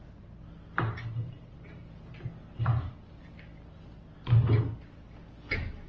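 Scattered clunks and knocks of heavy steel parts being handled and seated as a wheel hub assembly is fitted onto a front axle steering knuckle, about five in all, the loudest a double clunk about two-thirds through.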